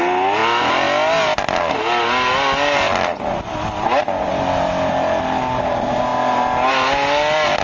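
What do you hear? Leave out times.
Lamborghini Aventador Roadster's 6.5-litre naturally aspirated V12 pulling hard through the gears, revs climbing and dropping sharply at each upshift.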